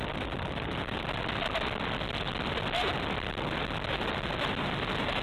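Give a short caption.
Steady rushing noise of an inflatable boat sliding fast down a snowy slope: wind buffeting the microphone over the hiss of the hull running on snow.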